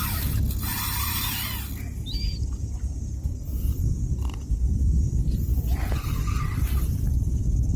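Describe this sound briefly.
Wind buffeting the microphone in a steady low rumble.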